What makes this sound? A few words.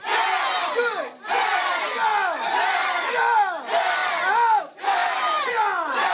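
group shouting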